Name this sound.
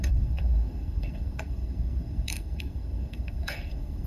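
model handling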